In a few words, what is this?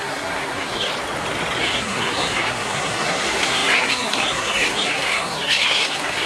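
seabirds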